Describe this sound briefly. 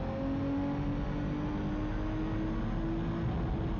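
Audi RS5's twin-turbo 2.9-litre V6, fitted with aftermarket downpipes and a custom intake, at full throttle on a chassis dyno during a stock power run.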